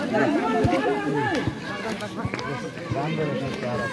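Overlapping voices of football spectators on the touchline calling and shouting, with a few dull thumps in the first two seconds.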